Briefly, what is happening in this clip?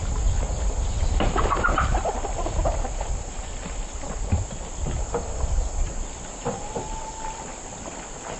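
Insects shrilling steadily.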